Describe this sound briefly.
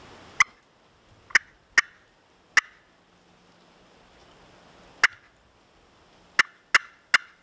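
Wild turkey clucks: about ten short, sharp, loud notes at uneven spacing, in a loose series like a hen's cutting.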